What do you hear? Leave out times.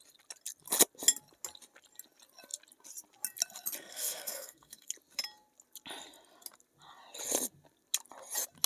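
Forks and spoons clinking and scraping against glass bowls, with repeated short bursts of noodle soup being slurped and chewed as two people eat thukpa fast.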